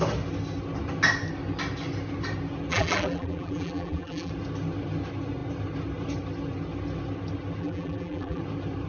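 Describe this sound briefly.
Steady mechanical hum of a running kitchen appliance.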